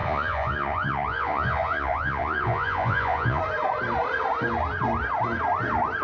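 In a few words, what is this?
police siren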